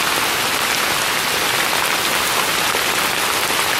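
Steady rain falling: an even hiss with a faint patter of scattered drops.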